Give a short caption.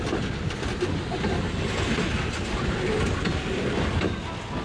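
Freight train of boxcars rolling slowly past, steel wheels clicking over rail joints above a steady rumble of the cars.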